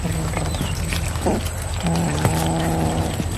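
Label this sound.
cat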